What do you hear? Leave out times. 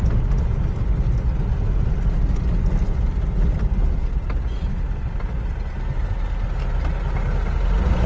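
Lada Niva VAZ-2121 four-cylinder petrol engine idling with a steady deep running sound.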